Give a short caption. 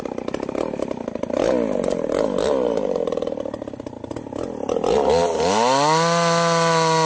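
Two-stroke chainsaw revving up and held at full throttle as it cuts through a felled sengon log.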